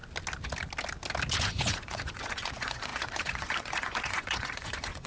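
Sheets of paper rustling and crackling as they are handled close to a microphone, a dense run of small crisp crackles that comes in two busier spells.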